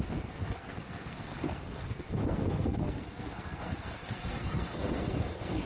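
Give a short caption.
Wind gusting on the microphone in uneven low rumbles, with cars passing on the road.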